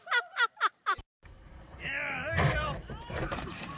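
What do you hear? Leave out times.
Onlookers shrieking with high, swooping voices.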